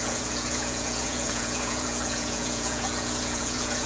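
Aquarium filter running: steady splashing and bubbling of water at the tank's surface over a low, even hum.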